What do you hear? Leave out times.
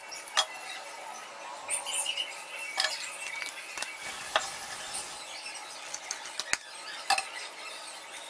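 Aluminium cake tins knocking and scraping against the countertop and a plastic tray as baked chocolate cakes are turned out of them: scattered sharp taps and clinks at irregular times.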